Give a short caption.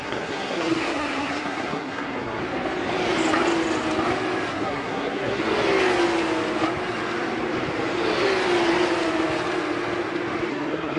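A pack of Porsche 911 GT3 Cup (992) race cars passing one after another, their 4.0-litre flat-six engines running hard. Each engine note falls in pitch as it goes by, with a few louder cars standing out.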